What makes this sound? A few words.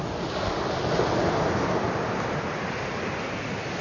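ocean waves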